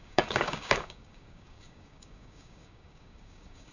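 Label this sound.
packaging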